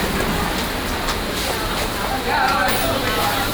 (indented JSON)
{
  "title": "Chenggong Market, 基隆市仁愛區 - Walking in the market",
  "date": "2016-08-04 08:21:00",
  "description": "Traffic Sound, Walking through the market",
  "latitude": "25.13",
  "longitude": "121.74",
  "altitude": "14",
  "timezone": "Asia/Taipei"
}